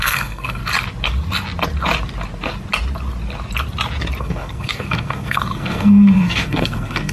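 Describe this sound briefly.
Close-miked biting and chewing of crispy-coated fried chicken (KFC salted-egg Golden Egg Crunch), with small crackling crunches and wet mouth sounds throughout.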